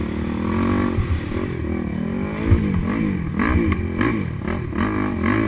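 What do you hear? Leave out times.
Yamaha motocross bike's engine heard from on board, revving up and dropping back again and again as it is ridden hard round a dirt track, with a couple of sharp knocks.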